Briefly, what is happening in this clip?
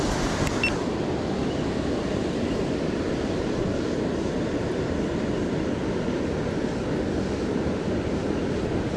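Steady, dense rushing noise with no clear pitch or rhythm.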